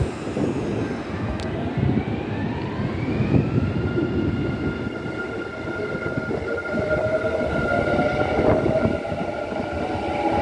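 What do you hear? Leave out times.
Hanshin electric train in an EXPO 2025 wrap gathering speed past the platform.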